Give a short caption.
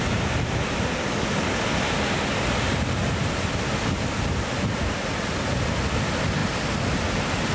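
Steady rush of water from Öxarárfoss waterfall and the rapids of the river below it.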